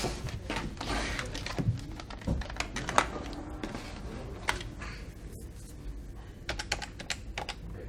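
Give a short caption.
Typing on a computer keyboard: a run of irregular key clicks, some louder than others.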